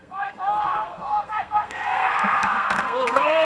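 Spectators at a rugby league game shouting, building about halfway through into loud cheering with one long drawn-out yell near the end.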